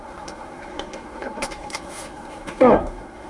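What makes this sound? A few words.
hammer on wood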